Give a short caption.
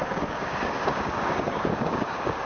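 Rough, steady rush of wind buffeting the microphone from a moving car, with the car's road noise under it.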